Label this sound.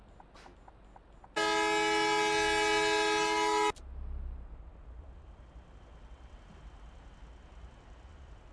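vehicle horn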